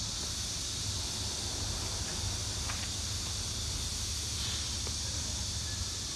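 Sinotruk HOWO tractor truck's diesel engine idling steadily: a low, even hum under a constant hiss.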